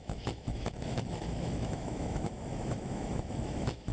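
Airstrike explosion: a sudden blast right at the start, then a continuous low rumble with many sharp crackles and wind buffeting on the microphone.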